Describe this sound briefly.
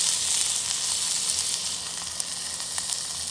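Meat frying in a stainless steel camp pot: a steady sizzling hiss while it is stirred with chopsticks, with a few small clicks.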